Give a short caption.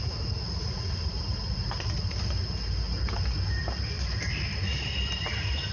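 Forest insects keep up a steady, high-pitched drone throughout. Short chirping calls come and go a few times, with scattered sharp clicks and snaps among them.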